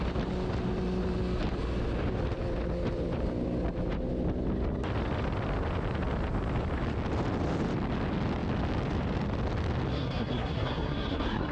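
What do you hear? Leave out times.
Sport motorcycle engine running under way, with heavy wind rushing over the microphone.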